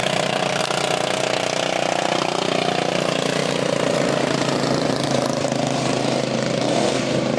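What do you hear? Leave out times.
Racing lawn mower engines running hard as the mowers lap a dirt track, their pitch rising and falling as they rev and pass.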